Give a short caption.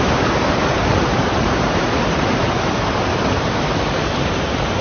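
Steady rushing noise that swells and dips slowly.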